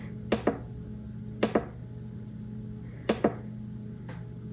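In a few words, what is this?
push button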